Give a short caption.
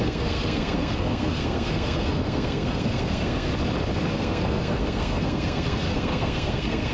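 Steady loud rushing noise with a faint engine tone that drifts up and down, as from a moving vehicle with wind on the microphone.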